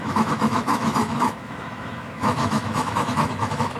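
Erasable-ink FriXion pen faintly scratching across a chalk-painted canvas board in quick short sketching strokes, in two spells with a pause of about a second between them.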